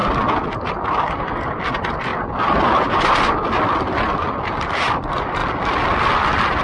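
Strong wind ahead of Hurricane Ian's northern eyewall, with driving rain, buffeting the microphone in a continuous rush. It rises and falls in gusts and is strongest about two and a half seconds in.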